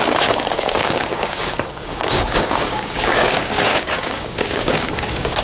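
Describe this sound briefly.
Paper cement bag crinkling and rustling, with scraping and crunching as cement powder is scooped out of it.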